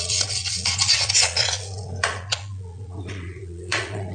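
Steel knife and fork cutting an omelette on a ceramic plate: the knife scrapes across the plate, with several sharp clicks of cutlery striking the china. A steady low hum runs underneath.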